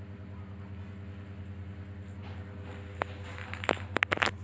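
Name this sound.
kitten play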